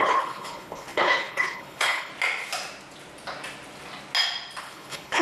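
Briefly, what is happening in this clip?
A metal spoon stirring and scraping in a white ceramic bowl, mixing sautéed spinach with requesón.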